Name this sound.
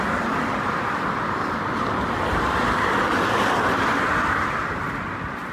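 car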